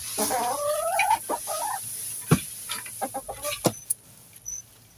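Hens clucking, with one drawn-out rising call about half a second in, then shorter clucks. A single sharp knock comes about two and a half seconds in, followed by a few lighter clicks.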